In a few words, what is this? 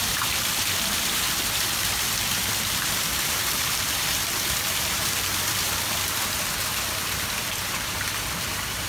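waterfall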